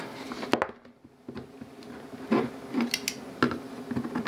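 A knife scraping and clicking against a cardboard phone box while cutting its seal, with irregular handling noises from the packaging.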